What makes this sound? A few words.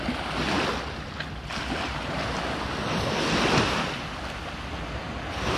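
ocean waves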